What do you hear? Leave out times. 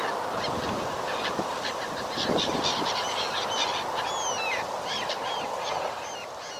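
A flock of birds calling, many short, sweeping calls overlapping, over the steady rush of a shallow river flowing across gravel.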